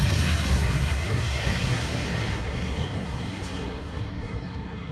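Double-stack intermodal freight train rolling past, its wheels rumbling on the rails. The sound fades steadily as the last cars go by and move off.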